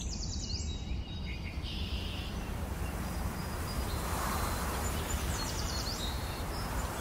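Outdoor nature ambience: small birds chirping in short, quick, stepped phrases near the start and again about five and a half seconds in, over a steady low rumble.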